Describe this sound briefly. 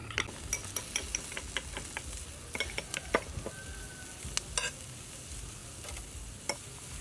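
Beef sizzling on a wire grill over charcoal, with many sharp clicks and scrapes of metal tongs turning the slices on the grate.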